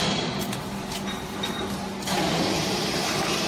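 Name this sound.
cardboard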